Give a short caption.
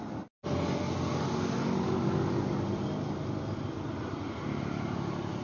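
Diesel engine of a Kobelco SK200 excavator running as the machine drives forward on its tracks, mixed with passing road traffic.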